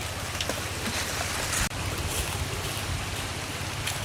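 Steady rushing of a river flowing close by, with wind on the microphone; the sound briefly drops out just under two seconds in.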